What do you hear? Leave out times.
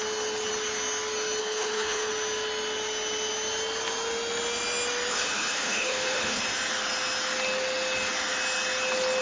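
Kessler K-9998 cordless stick vacuum cleaner running on a rug.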